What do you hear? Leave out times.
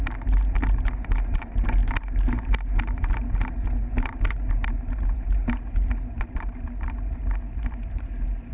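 Wind and road vibration on a moving camera mount: a loud low rumble with many knocks and rattles.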